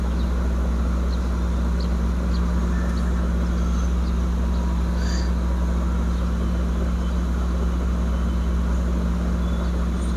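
Steady low hum of background room noise with a few faint, light ticks now and then.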